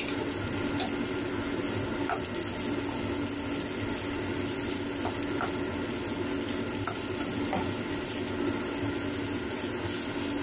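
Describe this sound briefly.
Cooked white rice frying in a hot nonstick pan with a steady sizzle, stirred and turned with a wooden spatula that gives occasional light taps and scrapes. A steady low hum runs underneath.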